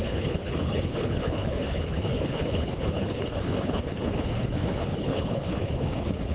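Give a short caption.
A 2007 Ford Shelby GT500 driving at an even pace: a steady, loud rush of wind and road noise with the engine held at a constant speed, with no shifts or revving.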